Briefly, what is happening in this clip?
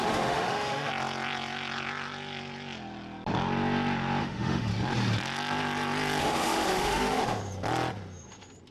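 Trophy Truck race engines revving hard and loud on the course, pitch rising and falling with throttle and gear changes. Several loud stretches come and go as the trucks go by.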